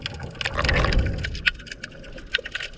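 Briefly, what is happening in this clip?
Water sloshing and gurgling around a GoPro camera hung in the water, with many small clicks and knocks throughout.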